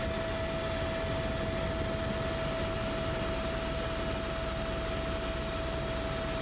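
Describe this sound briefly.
Eurocopter AS350 A-Star single-turbine helicopter in cruising flight, heard from on board: a steady rush of engine and rotor noise with a constant whine running through it.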